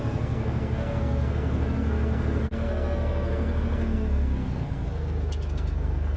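Farm vehicle's engine running steadily, close up; its note shifts lower about four and a half seconds in.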